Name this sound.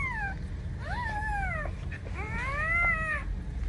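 puppy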